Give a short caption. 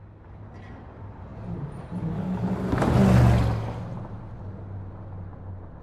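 Road traffic.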